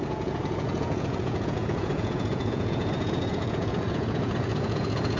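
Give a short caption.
Class 50 diesel-electric locomotive 50002 'Superb'.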